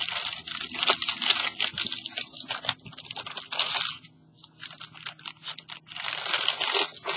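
Clear plastic bag crinkling and rustling as it is handled around paint bottles, in bursts with short lulls about halfway through.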